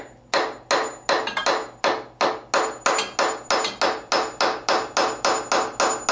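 Steady hammer blows, about three a second, on a tool held against the piston top of a seized Puch moped engine. The hammering drives the stuck piston down the cylinder to break it free.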